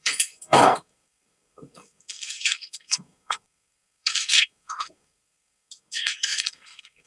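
Two short knocks in the first second, then intermittent scratchy rustling of Bible pages being turned while the passage is looked up.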